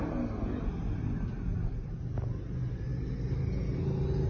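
Dodge Challenger's exhaust rumbling low and steady as the car rolls slowly.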